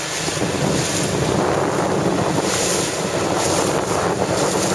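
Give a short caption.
Wind buffeting the microphone over choppy water, with the steady hum of a boat engine underneath.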